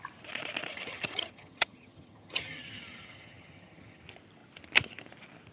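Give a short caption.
Shimano SLX baitcasting reel during a cast.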